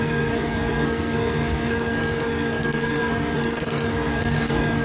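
Micrometer's ratchet thimble clicking in several short quick runs as it is turned to close on the workpiece, starting about one and a half seconds in, over a steady low hum.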